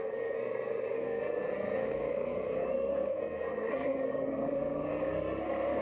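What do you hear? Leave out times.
Yamaha Ténéré 700's 689cc CP2 parallel-twin engine running as the bike rides along, its pitch rising and falling with the throttle.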